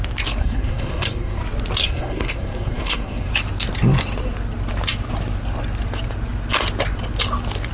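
Close-miked eating sounds of a person chewing and tearing boiled chicken from a tinola with bare hands: scattered wet smacks and small clicks from mouth and fingers, with a louder pair about seven seconds in.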